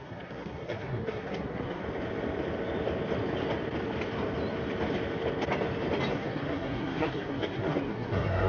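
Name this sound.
diesel locomotive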